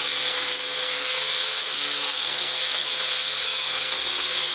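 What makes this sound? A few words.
power tool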